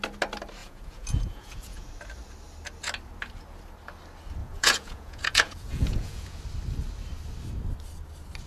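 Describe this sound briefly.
Scattered metallic clinks and knocks of a wrench and engine parts being handled while a drive belt is fitted to the alternator of a diesel engine.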